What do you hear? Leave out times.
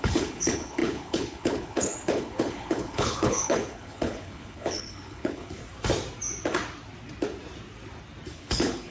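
Boxing gloves, 16-ounce, punching a tall hanging heavy bag in fast combinations.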